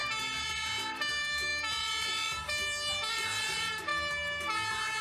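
Fire engine's two-tone siren sounding, switching between high and low tones in steps a little under a second long.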